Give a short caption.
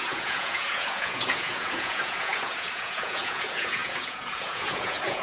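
Handheld shower spray running, water splashing onto soaked clothing and into a bathtub of standing water.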